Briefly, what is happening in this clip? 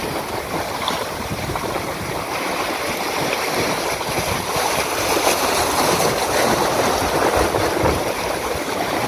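Sea waves washing into a rocky cove, foaming against the rocks and draining back.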